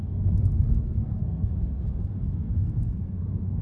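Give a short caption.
Car cabin noise while driving: a low engine and road rumble that grows steadily louder as the car gathers speed, with a few faint clicks.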